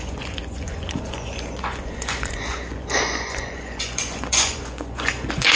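Hands kneading and squeezing a lump of overactivated slime: scattered soft squishing clicks and crackles, with one louder click near the end.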